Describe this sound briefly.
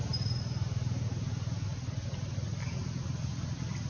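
A steady low rumble of background noise.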